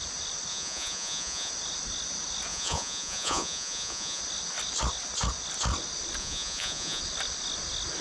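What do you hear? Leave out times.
Steady chirring of an insect chorus, high-pitched.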